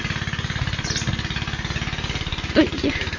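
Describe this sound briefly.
A small engine running steadily with a fast, even low throb.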